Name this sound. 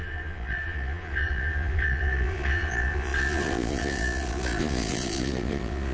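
freight train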